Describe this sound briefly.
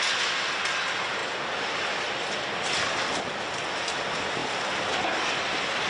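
Hydraulic demolition excavator running under load as its grapple tears apart concrete and rebar: a dense, steady din of engine and grinding, clattering debris, with a few sharper knocks.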